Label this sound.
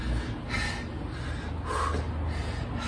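breathing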